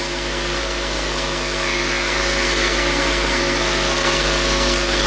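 Steady hum and hiss of an ice rink's background noise, with several constant hum tones, slowly growing louder.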